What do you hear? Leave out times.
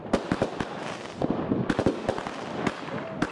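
Fireworks going off in a dense, continuous barrage: rapid bangs from aerial shells and rockets over constant crackling, with no break.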